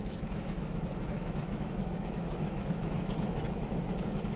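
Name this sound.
steam train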